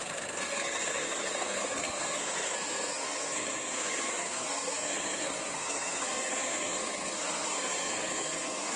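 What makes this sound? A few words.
hand mixer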